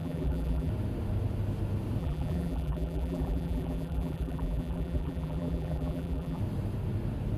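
Steady road and engine noise heard from inside a car cruising at about 80 km/h: a constant low hum with even tyre noise over it.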